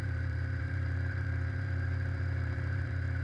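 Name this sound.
outboard motor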